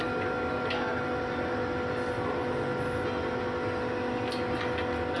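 Metalmaster HPM-30 hydraulic shop press running, its pump motor giving a steady hum with a constant tone. A few sharp clicks come near the end.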